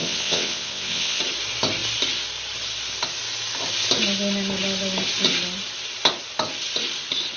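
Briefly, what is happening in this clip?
Pork pieces sizzling in hot fat in a black wok.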